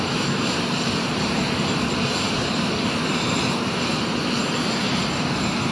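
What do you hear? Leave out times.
Steady jet aircraft noise on an airfield ramp: an even, unchanging rush with a low hum underneath.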